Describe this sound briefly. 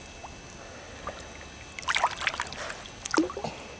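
Lake water lapping and sloshing at the surface in a few short bursts.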